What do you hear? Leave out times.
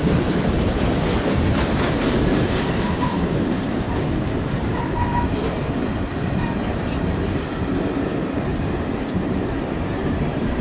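Freight train of covered grain hopper cars rolling steadily past, steel wheels running on the rails.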